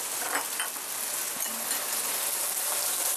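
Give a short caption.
Sliced beef with scallions, ginger, chili and mushrooms sizzling in hot oil in a frying pan as it is stir-fried with a wooden spatula. The sizzle grows gradually louder, with a few light knocks of the spatula against the pan.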